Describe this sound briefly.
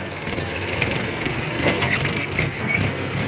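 Mahindra 475 tractor's diesel engine running while the tractor is driven, its engine speed changing a few times, with occasional clanks and rattles.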